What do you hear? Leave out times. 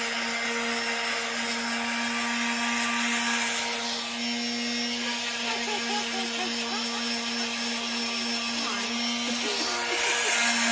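Corded electric sander running steadily with a constant hum while sanding a wooden chair part smooth of splinters.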